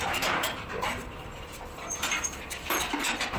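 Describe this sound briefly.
Irregular metallic clinks and taps of a pulley and bolts being handled and fitted on the flywheel hub of a single-cylinder diesel engine.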